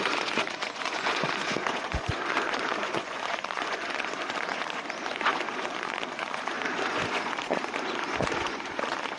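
Steady spring rain falling, a soft hiss with many small drop ticks; one sharper tick comes near the end.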